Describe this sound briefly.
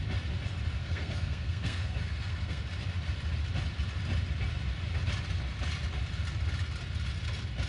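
Open freight wagons rolling past on the rails: a steady low rumble of wheels on track, with light clicks over the rail joints.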